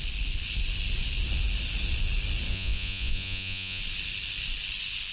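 Mojave rattlesnake's rattle buzzing steadily, a continuous high hiss-like whir, over a low rumble of wind on the microphone.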